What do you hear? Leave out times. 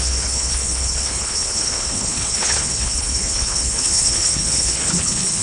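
Shrink-film packaging machine running with a steady whirring hum and a constant high-pitched whine.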